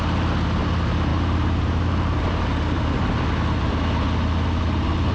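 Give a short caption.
2021 Harley-Davidson Breakout's Milwaukee-Eight 114 V-twin running under way, a deep steady engine note heard from the rider's seat.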